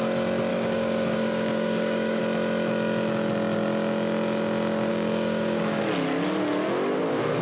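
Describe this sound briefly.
Gasser drag race car engines at high revs.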